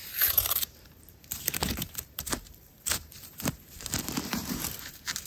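Wood campfire crackling faintly, with scattered irregular pops and snaps from the burning embers.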